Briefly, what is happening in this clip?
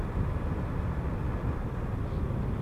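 Honda Supra X 125 FI motorcycle's single-cylinder engine running steadily while riding, with wind rumbling on the handlebar-mounted microphone.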